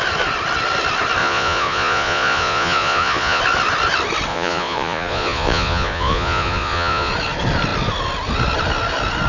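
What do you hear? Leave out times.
Small electric motor and gearbox of a radio-controlled construction model whining steadily, the pitch wavering slightly.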